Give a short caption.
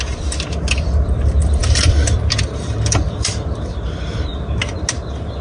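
Scattered clicks and knocks of a tape measure and a length of 4x4 lumber being handled on a plywood platform.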